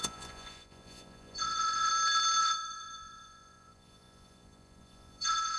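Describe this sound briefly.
Mobile phone ringing with an incoming call.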